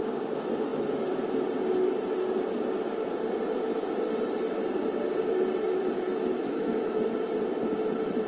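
Steady hiss-like noise with a faint hum, even and unchanging.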